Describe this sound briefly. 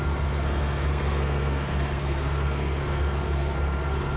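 Ursus C-360 tractor's four-cylinder diesel engine running steadily under load while pulling a field cultivator, heard from inside the cab.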